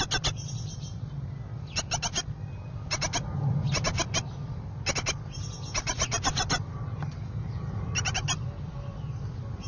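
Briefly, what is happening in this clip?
Great tit nestlings begging inside the nest box: short raspy bursts of calling, repeated again and again. A steady low hum runs underneath.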